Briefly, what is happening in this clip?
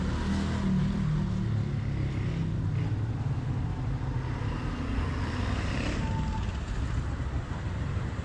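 Street ambience.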